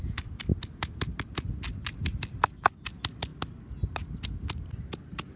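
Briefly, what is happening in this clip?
Raw crab shells crunching as they are chewed.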